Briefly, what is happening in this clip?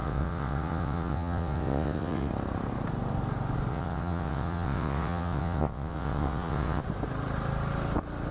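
Motor scooter's engine running steadily while ridden through town, its pitch shifting up and down as the throttle changes, with a few short clicks and knocks.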